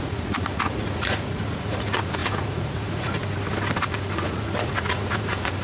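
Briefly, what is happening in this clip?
Light, irregular clicks and taps of balsa wood parts, a glue bottle and a weight being handled and set down on a plastic-covered workbench, over a faint steady hum.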